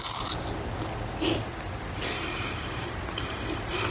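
A bite into a chocolate mint biscuit: a short crunch at the very start, then faint chewing.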